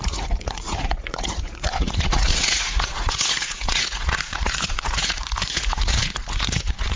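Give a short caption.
A large dog (American Akita) chewing and crunching raw meat close to the microphone, a continuous, dense run of bites and jaw clicks with no pause.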